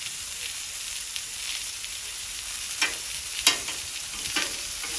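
Italian sausages and onions sizzling on a Blackstone flat-top griddle, a steady hiss, with three sharp clicks a little past halfway.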